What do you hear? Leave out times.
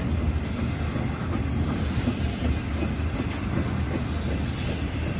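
Long Union Pacific freight train of empty intermodal flatcars rolling past: a steady low rumble of wheels on rail.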